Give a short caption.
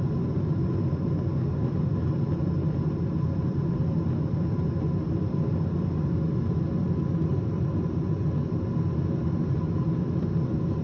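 Steady cabin noise of a Boeing 777-200ER in flight: an even, deep rumble of jet engines and rushing air, with a faint steady whine above it.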